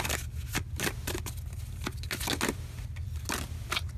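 Tarot cards being shuffled and handled by hand: a run of irregular sharp card clicks and snaps, the loudest just past the middle, over a low steady hum.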